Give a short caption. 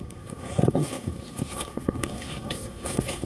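A knife cutting and chopping a fish on banana leaves laid on the ground, heard as irregular sharp knocks and taps.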